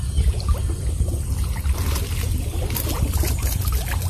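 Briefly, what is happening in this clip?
Water splashing and running off a woven bamboo shrimp trap as it is lifted out of shallow floodwater and handled.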